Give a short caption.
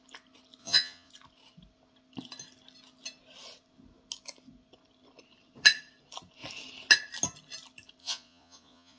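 Close-up eating: chewing with a metal fork and spoon clinking and scraping on a plate at irregular intervals.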